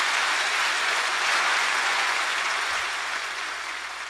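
A large audience applauding steadily, the clapping dying away over the last second or so.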